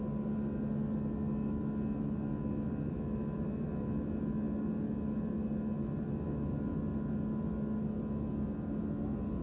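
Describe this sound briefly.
Steady cabin noise of an Airbus A320-200 heard from inside at a window seat: a constant engine drone and airflow rumble with several steady hums held at one pitch, running at unchanging power.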